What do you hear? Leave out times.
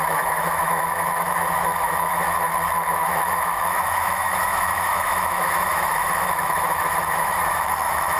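Blade 350 QX quadcopter's brushless motors and propellers, heard close up through its onboard camera: a steady, loud whir and buzz.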